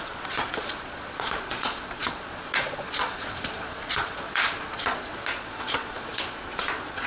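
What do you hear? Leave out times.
Tarot cards being drawn from the deck and dealt onto a cloth-covered table.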